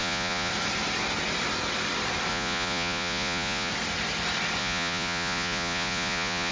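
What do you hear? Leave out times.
Double-cavity PVC pipe production line running: a steady machine drone with a constant low hum from its motors.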